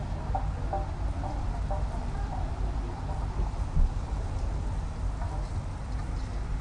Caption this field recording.
wind rattle, yellow-orange butterflies, cars, tractor, crickets, human voices